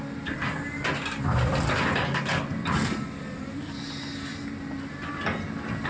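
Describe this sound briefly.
Cat 320D excavator's diesel engine running under load while its steel bucket scrapes, grinds and knocks through dry, stony soil.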